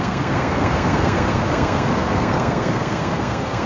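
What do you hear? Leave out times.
Sea waves washing and breaking over rocks: a continuous rush of surf that swells and eases.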